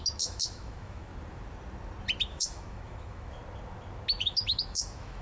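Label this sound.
goldfinch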